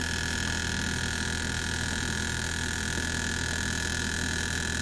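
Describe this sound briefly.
Fuel injector test bench running a flow test on Bosch 0280158116 injectors: a loud, steady buzz and hiss of the pump and injectors spraying test fluid into the graduated cylinders.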